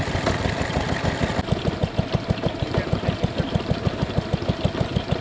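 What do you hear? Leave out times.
Small vintage single-cylinder stationary engines running with a steady, rhythmic chugging beat, the sound switching from one engine to another a few times; the first drives a water pump by belt.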